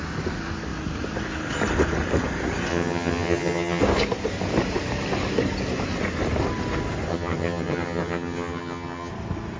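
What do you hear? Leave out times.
Jeep climbing a rocky off-road trail: the engine runs under load while the tyres crunch and knock over loose rock and gravel.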